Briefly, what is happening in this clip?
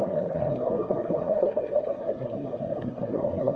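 Underwater sound of a scuba diver's breathing.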